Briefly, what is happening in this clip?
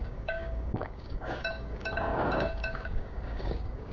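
Wooden chopsticks tapping and clinking against a ceramic bowl, each tap leaving a short ring, while noodles and spicy soup are slurped in about four long slurps.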